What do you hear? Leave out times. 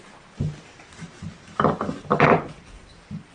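Wooden-handled carving tools knocking and clattering against a carved wooden relief panel as they are handled and set down, with hands rubbing over the wood between the knocks. A few short, sharp knocks.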